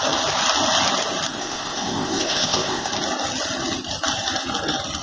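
Onions frying in hot oil in a non-stick pan, sizzling and crackling as ground tomato is poured onto them. The sizzle fades gradually.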